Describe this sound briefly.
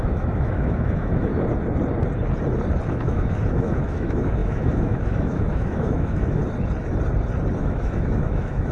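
Wind rushing over the microphone with tyres rolling on a paved road as a bicycle is ridden steadily.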